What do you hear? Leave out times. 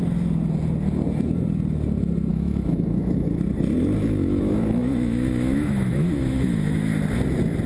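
Kawasaki KX250F dirt bike's single-cylinder four-stroke engine revving up and down while ridden hard on a motocross track.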